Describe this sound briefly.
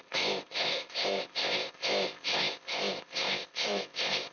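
SaberCut pocket chainsaw, a bidirectional saw chain with nylon webbing straps, pulled by hand back and forth through a dead log.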